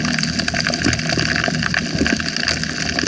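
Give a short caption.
Underwater coral-reef soundscape: a dense, steady crackle of countless tiny clicks.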